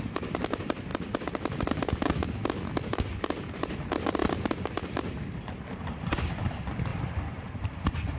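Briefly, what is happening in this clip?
Aerial fireworks display.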